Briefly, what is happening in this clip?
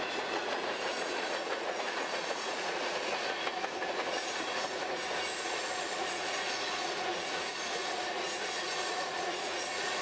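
Freight train's covered hopper cars rolling past at close range: steel wheels rumbling and clattering on the rail, with a continuous wheel squeal ringing at several steady pitches.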